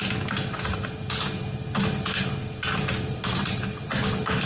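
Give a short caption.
Computer keyboard being typed on: quick, irregular runs of key clicks with short pauses between them.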